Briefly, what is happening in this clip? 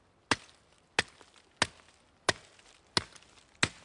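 Zippo 4-in-1 Woodsman hatchet chopping small sticks into kindling.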